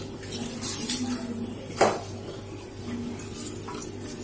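Metal utensils clinking against an aluminium pressure cooker pot, with one sharp ringing clink a little over one and a half seconds in, over a steady low hum.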